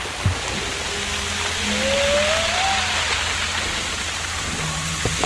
Humpback whales off Saint Paul
baleines à bosse au large de saint paul forte houle